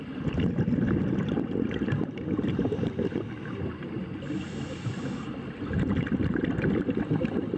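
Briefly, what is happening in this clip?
A scuba diver breathing through a regulator underwater.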